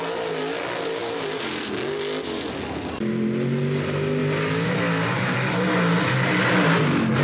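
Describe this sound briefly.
Mud truck's engine revving up and down, its pitch wavering as it pulls through dirt.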